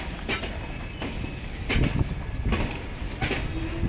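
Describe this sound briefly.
Loaded open freight wagons rolling past, their wheels clacking over the rail joints.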